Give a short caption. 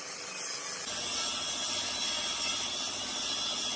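Compressed air hissing steadily from a gravity-feed spray gun spraying paint.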